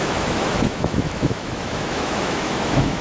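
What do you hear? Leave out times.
Heavy storm surf breaking and washing over rocks, a continuous rushing roar of water with strong wind buffeting the microphone.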